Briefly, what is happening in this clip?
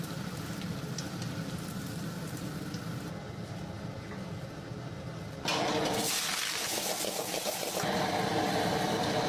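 Battered king tiger prawns deep-frying in hot oil, a steady sizzle and crackle.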